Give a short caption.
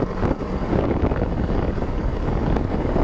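On-board sound of a TVS Apache RR 310's single-cylinder engine running at road speed, under a steady rush of wind.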